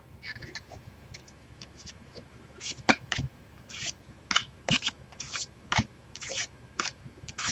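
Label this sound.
trading cards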